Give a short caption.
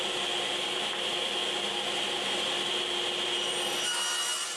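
Table saw running with a steady whine, cutting wooden picture-frame molding on a miter sled.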